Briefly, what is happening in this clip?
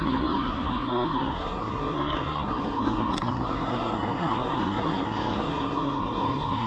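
Motocross dirt bike engine at close range, revving up and falling back again and again as the rider works the throttle around the track.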